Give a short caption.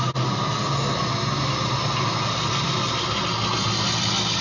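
Steady low hum under an even hiss, broken by two very brief dropouts.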